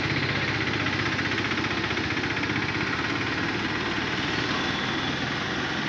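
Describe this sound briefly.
Steady rumble of vehicle engines and traffic.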